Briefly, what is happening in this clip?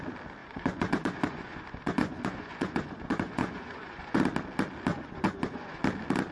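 Fireworks display.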